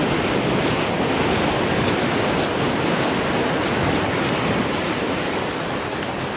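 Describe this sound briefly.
Steady wash of ocean surf, with runs of quick scratchy clicks from a knife scraping the scales off a bream.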